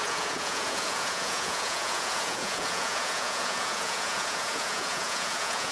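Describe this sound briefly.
Rice combine harvester running while it cuts standing rice: a steady drone of engine and threshing machinery with a faint hum of several tones. It grows gradually louder as the machine comes closer.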